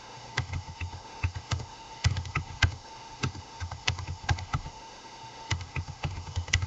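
Typing on a computer keyboard: irregular key clicks, several a second with short pauses, over a faint steady whine.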